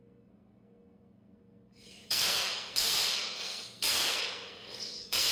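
Four loud shots from servo-triggered toy cap-gun revolvers. The first comes about two seconds in and the rest follow at uneven gaps of half a second to a second. Each is a sharp crack that rings off for about half a second.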